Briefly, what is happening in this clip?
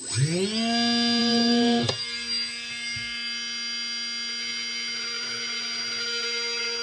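Homemade drill's brushless DC motor winding down to a stop.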